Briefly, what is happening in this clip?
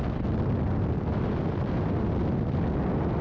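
Freefall airflow buffeting a helmet-mounted camera's microphone: loud, steady rushing wind noise.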